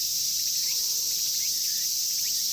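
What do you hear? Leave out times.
Cicadas singing.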